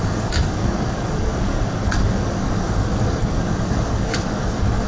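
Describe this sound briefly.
A handful of small, sharp, scattered clicks of a thin metal hand tool against a mobile phone's circuit board and parts during disassembly, over a steady background hiss.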